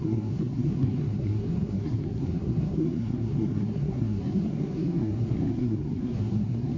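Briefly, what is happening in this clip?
Steady low drone inside the cabin of a Boeing 777-300ER climbing after takeoff: its GE90-115B jet engines and the rush of air past the fuselage.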